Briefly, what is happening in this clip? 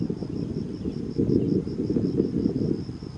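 Wind gusting on the microphone in low rumbles that swell and fade.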